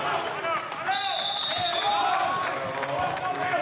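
Live basketball game sound in a sparsely filled arena: a ball bouncing on the court amid indistinct voices of players and spectators, with a steady high tone held for about a second, beginning a little over a second in.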